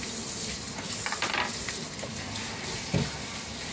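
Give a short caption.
A cha-om and egg omelette frying in hot oil in a pan.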